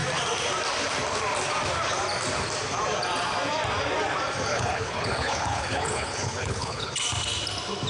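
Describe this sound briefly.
Basketball game on a hardwood gym floor: the ball bouncing as it is dribbled, short high sneaker squeaks now and then, and indistinct players' shouts, all echoing in the hall.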